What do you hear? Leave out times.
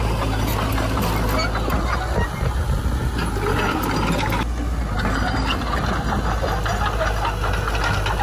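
Heavy diesel engines of earthmoving machinery running steadily: a bulldozer and dump trucks working together, a constant low drone with occasional clanks.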